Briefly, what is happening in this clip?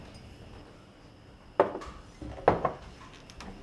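A quick run of sharp clicks.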